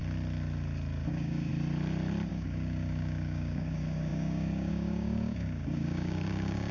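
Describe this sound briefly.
Honda Transalp XL750's parallel-twin engine being ridden, its pitch rising and falling over and over as the throttle opens and closes and the gears change, over a steady hiss.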